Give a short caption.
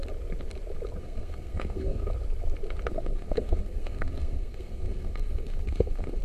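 Underwater sound through a camera housing: a low rumble of moving water with scattered clicks and crackles.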